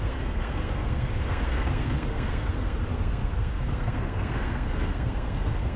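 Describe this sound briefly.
Steady, loud wind rush over the microphone of a mountain bike ridden flat out down a trail, mixed with the rumble of the bike running over the ground.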